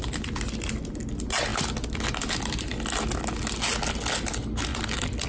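Foil trading-card pack wrapper being torn open and crinkled by hand, an irregular crackling with a sharper crackle a little under one and a half seconds in.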